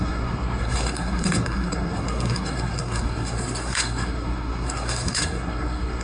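A few short, sharp crinkles as a monkey works at a granola bar wrapper, the loudest about three and a half seconds in, over a steady low background hum.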